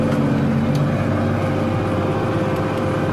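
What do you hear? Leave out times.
John Deere 4450 tractor's six-cylinder diesel running steadily under load while pulling a chisel plow, heard from inside the cab.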